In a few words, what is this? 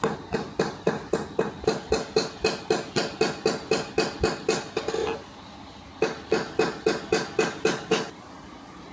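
hammer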